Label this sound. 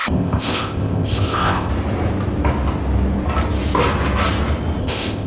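putty knife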